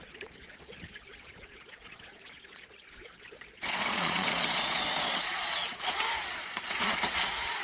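A Foonsen 21V mini battery electric chainsaw starts about three and a half seconds in and runs while cutting a branch, its motor pitch wavering under the load. It dies away near the end, then starts again.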